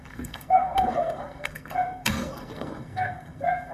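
Steel ladle clinking and scraping against an aluminium karahi while dough pieces are stirred in boiling water, with a few sharp clinks. Several short pitched calls sound in between.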